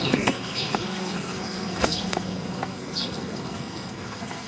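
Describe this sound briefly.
Small birds chirping and calling again and again, in short high notes, over faint steady background noise.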